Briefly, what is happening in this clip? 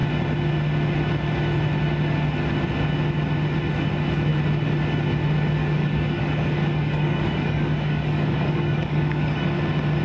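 Cabin noise of a Boeing 737-700 taxiing: the steady hum and whine of its CFM56-7B engines at low thrust, unchanging in pitch.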